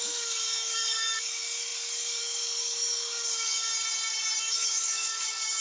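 Dremel rotary tool running at a steady high whine while its sanding bit grinds down the tabs inside a chrome-finished metal clamp, the abrasive scraping over the motor's whine.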